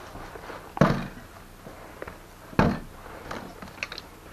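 Two dull knocks about two seconds apart, with a few lighter taps between and after: wicker baskets being handled and knocked against hard surfaces.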